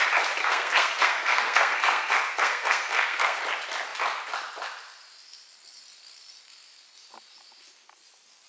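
Dominoes toppling one after another around a spiral: a dense, rapid clatter that stops about five seconds in, leaving a few stray clicks.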